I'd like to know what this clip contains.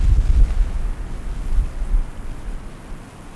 Soundscapes > Nature
The sound of electrical lines during a heavy rainstorm one evening in Manzanita, Oregon along the main drag. No real sounds of cars passing by or chatter, but a lot of wind.